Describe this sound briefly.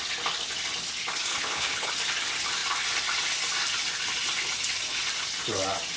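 Steady sizzling hiss of food frying in a pan of oil.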